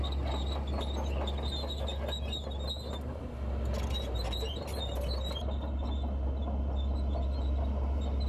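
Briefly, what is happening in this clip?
Heavy crawler earthmover working, its diesel engine rumbling steadily under a high metallic squeal and clanking from the steel tracks.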